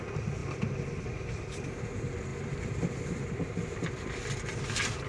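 Steady engine and tyre noise of a Toyota car being driven, heard from inside the cabin.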